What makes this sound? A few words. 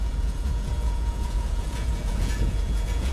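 freight train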